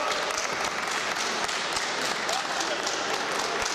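A small crowd of spectators applauding, with many quick claps and voices calling out in a large hall, as an amateur MMA bout is stopped.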